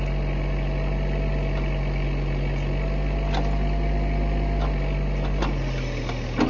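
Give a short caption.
Bobcat backhoe running and digging at a tree stump.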